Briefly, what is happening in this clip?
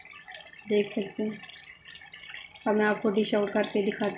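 A woman's voice speaking in short bursts. Between her phrases, a spoon stirs thick bread halwa in ghee in a steel pot, much quieter than the voice.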